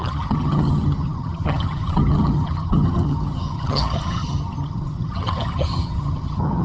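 Wind rumbling on the microphone, with a faint steady hum and a few faint clicks.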